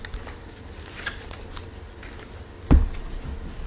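Handling noise as a picture book is moved away from the camera: scattered small clicks and rustles, then a single dull thump about three seconds in.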